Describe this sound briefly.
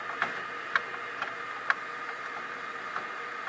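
Scattered light clicks and taps of hands and a tool working a screw on a small vacuum pump mount inside an opened analyzer. They come irregularly, about a dozen, over a steady mechanical hum.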